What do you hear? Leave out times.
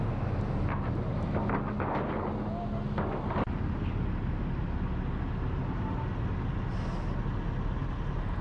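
Heavy-equipment diesel engines running steadily at idle, a constant low rumble.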